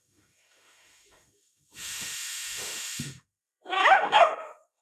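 A puppy gives two quick, harsh barks about four seconds in, after a steady hissing noise lasting about a second and a half.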